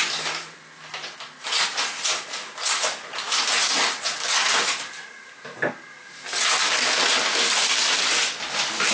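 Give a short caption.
Handling a plastic bag of potting soil and a plastic planter box: crinkling and rustling of the bag, light knocks of plastic, and soil being poured into the planter, in irregular noisy bursts with short pauses.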